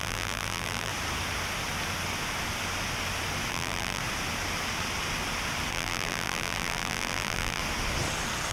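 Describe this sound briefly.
Steady rushing hiss of water from the pond's spray fountains.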